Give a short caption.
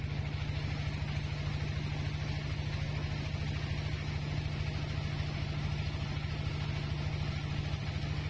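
Band sawmill running steadily as its blade rips lengthwise through a bayur (Pterospermum javanicum) log. A steady low engine hum with a fine even pulse sits under the hiss of the cut.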